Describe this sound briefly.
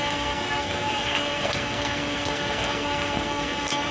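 Scattered small metallic clicks and taps as bolts and nuts are fitted through a bicycle's rear sprocket, over a steady mechanical hum.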